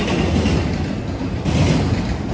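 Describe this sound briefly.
Double-stack intermodal freight train's container well cars rolling past at steady speed.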